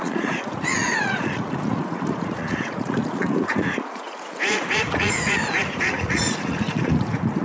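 Mallard ducks calling on the water, with a falling call early on and a quick run of quacks in the second half.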